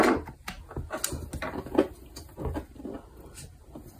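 Plastic pipe fittings being handled and pushed into a small water pump's port, making a string of irregular small clicks and taps.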